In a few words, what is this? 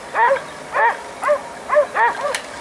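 hunting dog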